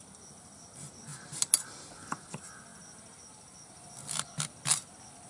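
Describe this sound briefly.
Pumpkin being sliced on a bonti's curved blade: crisp cutting strokes as the rind and flesh are pushed through the blade.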